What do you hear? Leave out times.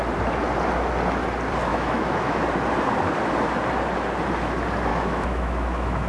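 Sea waves washing against a rocky shore.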